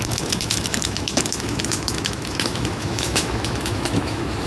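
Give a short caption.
Wood fire burning in a metal drum, crackling and popping rapidly.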